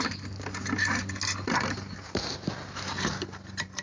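Aluminum pieces from a dismantled satellite dish receiver clinking and tapping against each other as they are handled, a handful of separate sharp clicks, over a steady low hum.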